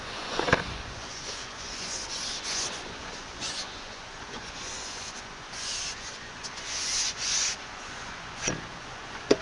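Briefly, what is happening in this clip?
Steady rustling, rubbing noise with a few sharp clicks as an angler handles a fishing pole and pushes it out over the water.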